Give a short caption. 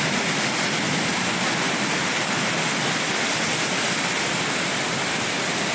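Heavy storm surf breaking on rocks and washing over the rocky shore.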